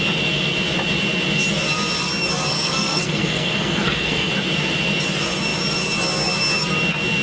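Table saw running steadily with a high whine while ripping a cherry board fed through with a push block. Higher overtones come and go every second or two as the load on the blade changes.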